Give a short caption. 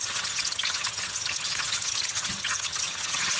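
Whole koi fish (climbing perch) shallow-frying in hot oil in a pan, a steady sizzle with dense crackling spatters.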